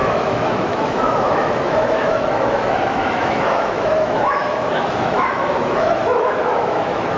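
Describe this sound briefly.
Dogs barking over steady crowd chatter.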